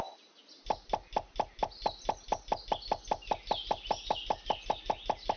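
Small pebbles tapped down one after another onto the rim of a plastic pond liner: a fast, even run of sharp clicks at about six a second that starts about half a second in. Birds chirp faintly in the background.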